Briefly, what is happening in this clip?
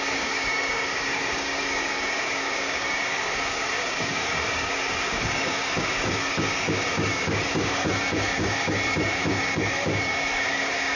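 Steady whirring noise like a blower or vacuum.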